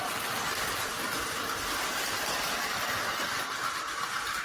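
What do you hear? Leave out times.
Two battery-powered Tomy Plarail toy trains, one the MSE Romance Car, running on plastic track: a steady whir of small motors and gears with wheel clatter.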